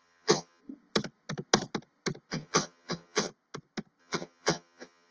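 Computer keyboard typing: a run of irregular, quick keystrokes, about three to four a second, with brief pauses between bursts.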